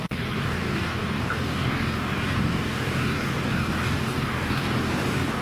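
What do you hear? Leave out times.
Fire engine's diesel engine running steadily at close range, a loud even drone with a low hum.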